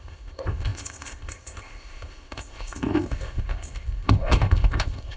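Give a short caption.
Haswing electric outboard being tilted up by hand in its transom well: a series of separate clunks and clicks from the tilt bracket as it steps up its notches.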